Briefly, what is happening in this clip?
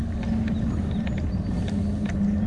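A motor running steadily under a low rumble.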